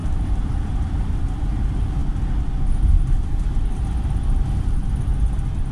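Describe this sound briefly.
Volvo single-deck bus heard from inside the saloon while under way: steady engine and road rumble.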